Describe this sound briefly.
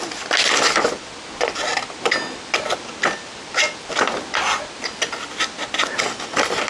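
Kitchen knife slicing through a hand-held sheet of newspaper: a few short rasping cuts.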